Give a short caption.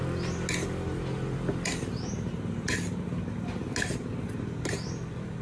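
Metal spoon clinking and scraping on a ceramic plate and bowl while eating.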